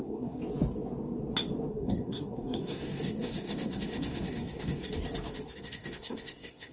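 Paper towel wet with rubbing alcohol scrubbed back and forth on a glass wine bottle to lift sticky label residue: a fast, even run of short rubbing strokes from about three seconds in, after a few light knocks.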